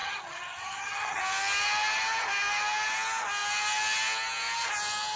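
Sport motorcycle engine revving through a long dyno pull, its pitch climbing steadily for several seconds, heard as recorded playback from a video.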